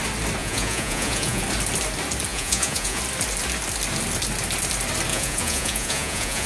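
Steady rain falling, with many separate drop hits and a steady low rumble underneath.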